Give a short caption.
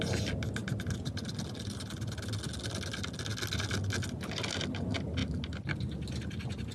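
A paintbrush's bristles scratching softly as they brush dry weathering powder over the plastic roof of an N gauge model coach, in quick repeated strokes with a few louder scrapes.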